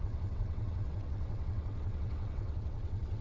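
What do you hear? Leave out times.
Vehicle engine and drivetrain running steadily at low speed, heard from inside the cabin as a loud, even low drone, with a few sharp clicks and knocks from the vehicle being jolted on a rough dirt track.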